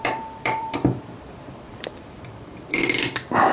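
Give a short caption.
Ratcheting crimping pliers clicking through their ratchet as the handles are squeezed to crimp an insulated butt connector onto stranded speaker wire.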